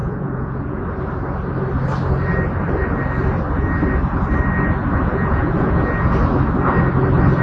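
Inside an airport apron shuttle bus: the bus's steady low engine drone, growing slowly louder.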